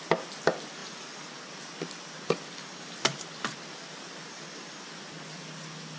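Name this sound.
wooden sticks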